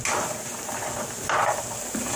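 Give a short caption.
Corn kernels being stirred in a nonstick skillet with a spoon while they roast over medium heat: scraping and rustling of the kernels.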